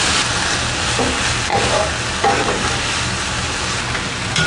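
Diced vegetables (onion, carrot, red bell pepper, zucchini) sizzling steadily in olive oil in a frying pan, with three short clinks of a utensil.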